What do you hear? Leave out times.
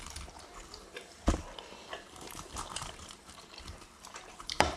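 Eating sounds of spicy instant noodles and fried chicken: wet slurping and chewing, with a fork on a bowl and several sharp clicks.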